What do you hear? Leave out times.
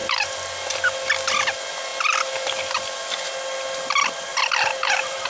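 Hands fitting bolts into a billet aluminium intake manifold plenum on a 7.3 Powerstroke diesel: short, irregular clicks, scrapes and small squeaks of metal parts being handled and started in their holes, over a steady background hum.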